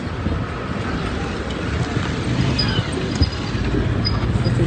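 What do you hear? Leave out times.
A vehicle engine idling, with scattered knocks and clatter of wooden planks being stacked onto a car's roof rack.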